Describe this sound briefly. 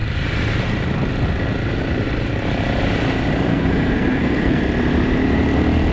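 Honda CRF300L Rally's single-cylinder engine running while riding on dirt and gravel trails, heard from on the bike with heavy wind noise on the microphone.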